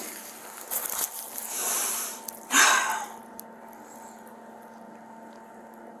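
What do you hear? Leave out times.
A few brief rustling and handling noises.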